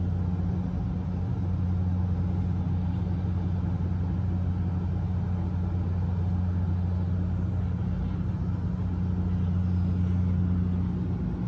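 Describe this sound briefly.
Cabin drone of a Dash 8-400's two Pratt & Whitney PW150A turboprops and six-blade propellers in climb, heard from inside the cabin. It is a loud, steady low hum with a deeper and a higher tone held constant, over a broad rushing noise.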